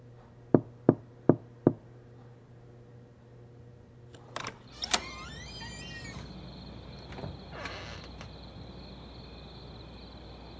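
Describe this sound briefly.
Sharp knocks on a wooden door.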